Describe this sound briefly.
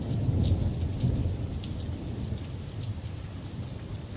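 Heavy rain falling, a steady hiss with fine droplet patter.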